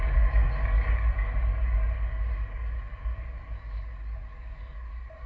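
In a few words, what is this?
chain-link fence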